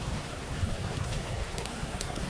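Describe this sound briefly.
Steady hiss over a low rumble, with scattered small clicks and crackles throughout.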